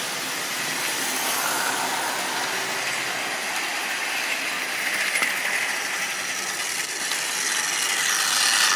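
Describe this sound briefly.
Triang or Lima model railway trains running on the track.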